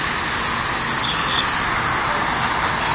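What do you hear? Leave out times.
Steady road traffic noise with no clear single event.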